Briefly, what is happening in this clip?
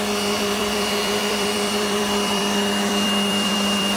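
Samsung Easy bagged canister vacuum cleaner running at low power. As the power dial is turned up.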